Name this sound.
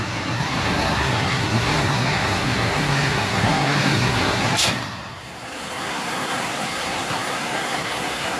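boat trailer engine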